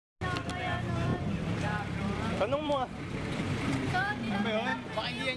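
Begins with a short dead silence, then people's voices talk and exclaim over a steady low engine and traffic hum from the street.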